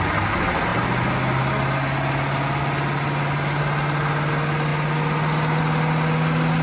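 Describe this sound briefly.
1986 International T444 7.3-litre V8 diesel idling steadily.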